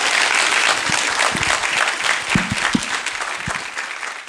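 Audience applauding, many hands clapping, the applause dying away toward the end.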